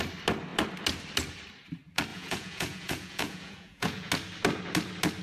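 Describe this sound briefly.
Hammer driving a nail into the edge of a polypropylene plastic concrete-formwork panel.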